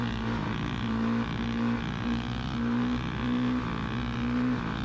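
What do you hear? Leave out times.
Dirt bike engine being ridden, its pitch rising and falling with the throttle.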